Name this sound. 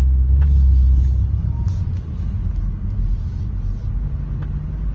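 car traffic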